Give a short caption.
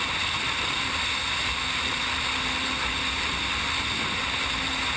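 Sport motorcycle running at high motorway speed: a steady rush of wind and road noise with the engine's note faint underneath.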